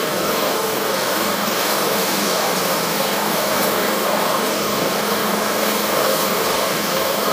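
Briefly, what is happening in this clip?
Hidea HDF6HS four-stroke 6 hp outboard motor running steadily with its fuel supply shut off, burning the carburetor dry.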